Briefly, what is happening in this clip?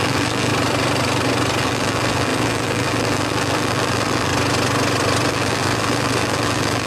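Bus engine running steadily, heard from inside the passenger cabin: a constant low hum with steady tones that holds the same level throughout.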